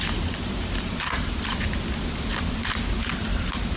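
Tarot cards being handled: light, irregular clicks and taps, about seven of them, over a low steady room hum.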